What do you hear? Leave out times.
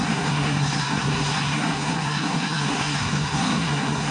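New Holland CX8080 combine harvester running steadily under load while cutting barley, with a tractor running alongside: a continuous engine drone with a constant low hum.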